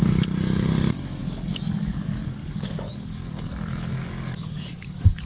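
A motorbike engine running close by, loudest at the start and fading away after about a second and a half. Birds then chirp, with soft chewing clicks and one sharp thump about four and a half seconds in.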